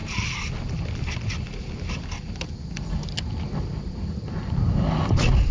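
Handling noise on a body-worn camera: a steady low rumble of cloth and wind against the microphone, with scattered light clicks from the rod and spinning reel being handled. About five seconds in comes a louder rubbing rumble as the camera is jostled.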